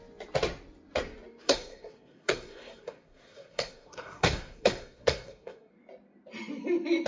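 A baby slapping the plastic toy tray of a Skip Hop activity center: about a dozen sharp, irregular smacks, with a brief vocal sound near the end.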